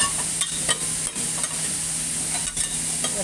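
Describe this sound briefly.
Beef and shredded cabbage sizzling on a hot steel teppan griddle, a steady hiss, with frequent sharp clicks and scrapes of a metal spatula against the plate.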